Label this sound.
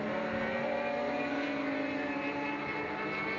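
motorcycle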